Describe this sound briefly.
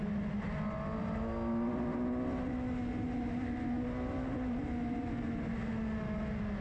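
Suzuki GSX-S750's inline-four engine under way, with steady wind rush.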